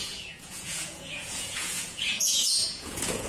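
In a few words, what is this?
bird wings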